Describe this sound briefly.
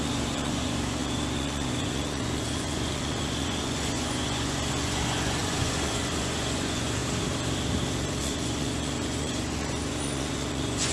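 Steady low hum of an idling engine on the road-marking truck.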